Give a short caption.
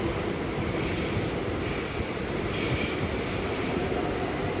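Seoul Subway Line 3 electric train running into the station behind the platform screen doors. Its wheels make a steady rumble on the rails, broken by a couple of brief high squeals.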